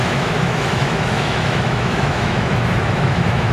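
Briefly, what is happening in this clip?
New York City subway train approaching through the tunnel.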